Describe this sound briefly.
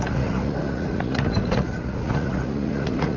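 JCB 4CX backhoe loader's diesel engine running steadily under load while the backhoe arm digs and dumps soil, with scattered short knocks and clanks from the bucket and arm.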